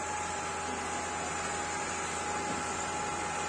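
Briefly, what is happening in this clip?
Massey Ferguson 375 tractor's diesel engine running steadily under heavy load while hauling a heavily loaded sugarcane trolley, with a steady high whine through it.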